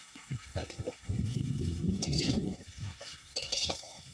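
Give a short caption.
Metal spatula stirring and scraping vegetables in a metal kadai, with light sizzling and clinks against the pan.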